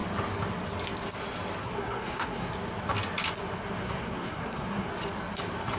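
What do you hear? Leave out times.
A metal utensil taps and scrapes lightly and irregularly against a stainless steel roasting pan while barbecue sauce is spread over the meat, giving faint scattered clicks.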